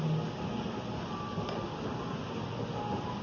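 Steady room noise of a restaurant dining room, a ventilation-like hum with faint voices in the background and a light click about one and a half seconds in.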